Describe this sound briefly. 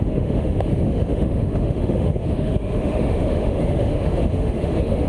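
Wind rushing over a downhill inline skater's onboard camera at racing speed, with the rumble of skate wheels on asphalt.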